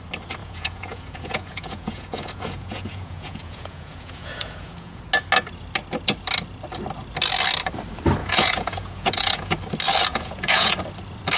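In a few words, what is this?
ratchet wrench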